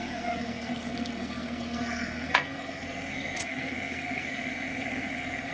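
JCB 3CX backhoe loader's diesel engine running steadily, with a single sharp click about two and a half seconds in and a higher steady whine rising over the engine from about three seconds.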